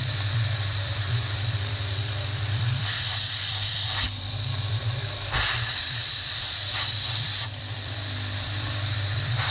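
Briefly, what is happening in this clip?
PM30-MV milling machine spindle running with an end mill cutting into a metal spindle cap. There is a steady low motor hum, with the hiss of coolant spray and a high-pitched cutting sound that swells in several stretches as the tool engages.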